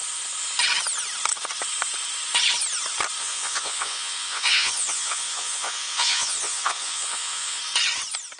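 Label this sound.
biscuit joiner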